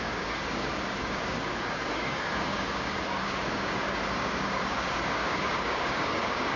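A DD16 diesel-hydraulic locomotive running light, its diesel engine running as it rolls slowly closer, growing gradually louder, with a steady low hum throughout.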